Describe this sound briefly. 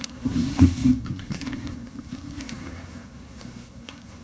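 Reformed gym chalk being crushed and crumbled by hand in a plastic tub.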